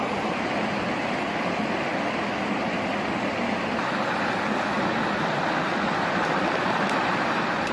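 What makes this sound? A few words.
stream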